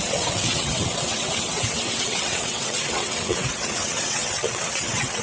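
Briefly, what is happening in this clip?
Water gushing steadily from an electric pump's outlet pipe into a tank, a loud, continuous rushing and splashing.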